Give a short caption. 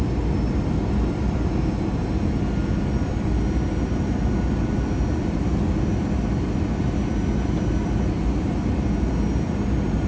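Steady low rumble of an Airbus A321 airliner's engines and airflow, with faint steady whining tones above it.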